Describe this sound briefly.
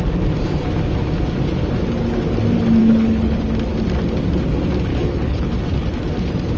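Loaded autorack freight cars rolling past on the rails.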